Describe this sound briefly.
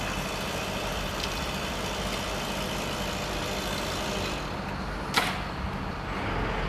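Engine of a truck-mounted aerial lift running steadily, powering the boom.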